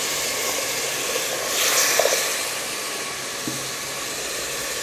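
Chopped tomatoes sizzling in hot ghee with browned garlic and ginger in a pan, the sizzle swelling about one and a half seconds in.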